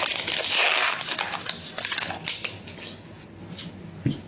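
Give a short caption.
Foil Pokémon booster pack wrapper being torn open and crinkled.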